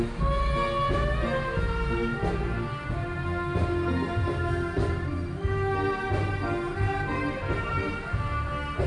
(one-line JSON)
{"title": "Guanghua Rd., Luzhou, New Taipei City - Traditional temple Festival", "date": "2013-10-22 17:00:00", "description": "Traditional temple Festival, Binaural recordings, Sony PCM D50 + Soundman OKM II", "latitude": "25.08", "longitude": "121.47", "altitude": "10", "timezone": "Asia/Taipei"}